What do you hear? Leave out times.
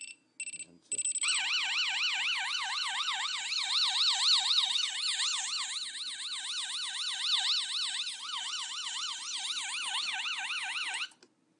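Scantronic 8136 intruder alarm panel on its engineer's sounder test.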